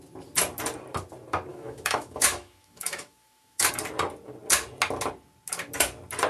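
Solenoid-driven 3D-printed pinball flippers clacking again and again as they fire, with a steel ball rolling and knocking across a chipboard playfield. The clacks come in quick irregular runs, with a brief lull a little past the middle.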